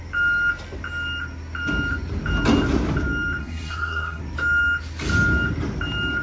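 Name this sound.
garbage truck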